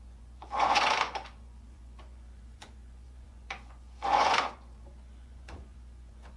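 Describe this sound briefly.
Workbench handling noises from working on a chainsaw.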